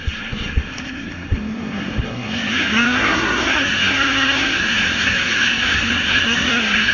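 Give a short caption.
Can-Am Renegade 800R ATV's V-twin engine revving up and down again and again as the quad is ridden hard over a dirt track.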